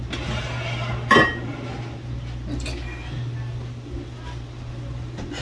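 Ceramic dishes being moved about on a wooden countertop: soft shuffling, then one sharp clink about one and a half seconds in as a piece is set down, followed by a few faint taps.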